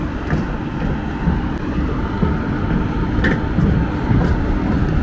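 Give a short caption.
A train running, a steady low rumble with a faint hum.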